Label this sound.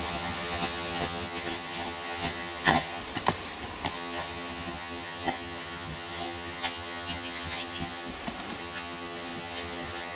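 horse hooves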